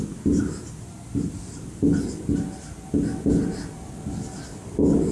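Marker pen writing on a whiteboard: about ten short, faint strokes.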